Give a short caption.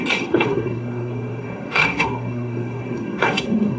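A spoon knocking and clinking against a cooking pot as the cooked adobo is scooped out: about six sharp clicks in three quick pairs, over a steady low hum.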